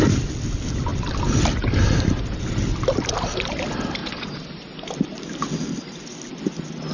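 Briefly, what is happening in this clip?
Kayak paddle strokes swishing and splashing in the water.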